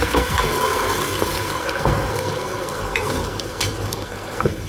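Beef curry poured into hot oil and fried shallots in a non-stick pan, sizzling strongly at first and dying down gradually, with a few light knocks as the pot and spatula touch the pan.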